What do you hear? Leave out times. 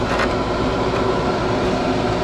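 Spray booth extraction fan running with a steady hum.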